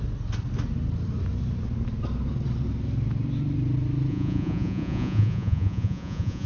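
Motorcycle engine running close by, its pitch rising gently to a peak about five seconds in and then easing off.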